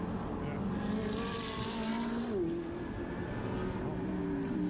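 GT race car engines running at racing speed, their notes climbing and falling with gear changes, with a sharp drop in pitch about two and a half seconds in.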